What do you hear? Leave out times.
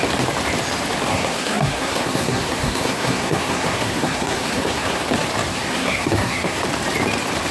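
Steady rain falling on surfaces, with many small sharp drop impacts.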